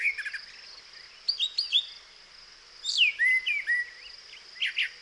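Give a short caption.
Brown thrasher singing.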